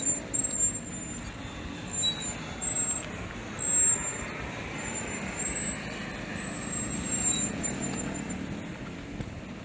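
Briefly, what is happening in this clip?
Road traffic heard from a bicycle riding among cars and motorcycles: a steady rush of traffic noise.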